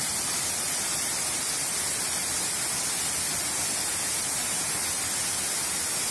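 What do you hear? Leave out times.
Waterfall and rapids in heavy flow: a loud, steady rush of white water pouring over rock and churning down a stony creek channel.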